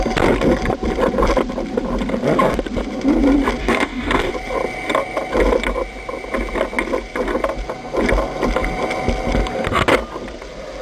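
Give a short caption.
Underwater sound picked up by a camera on a speargun: a steady rush of water around the housing, crossed by many scattered clicks and knocks.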